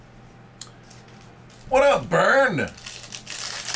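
A short burst of a man's voice about two seconds in, then the foil wrapper of a football card pack crinkling as it is torn open.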